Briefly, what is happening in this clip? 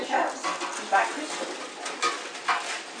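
Low, murmured talking voices, with a few light clicks and taps in between.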